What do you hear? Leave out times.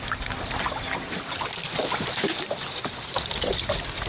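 Scattered faint clicks and taps from handling on a bass boat's deck, over light water sounds against the hull.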